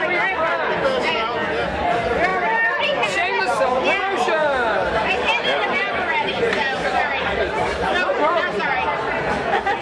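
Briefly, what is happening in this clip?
Overlapping chatter of many voices in a busy, crowded bar room.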